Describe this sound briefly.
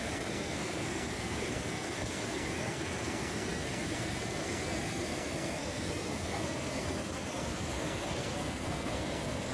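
Waterfall's steady rush of falling water.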